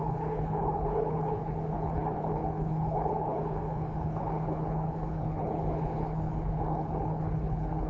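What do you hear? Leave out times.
An MRT metro train running steadily along an elevated track, heard from inside the carriage: an even running rumble with one constant low hum.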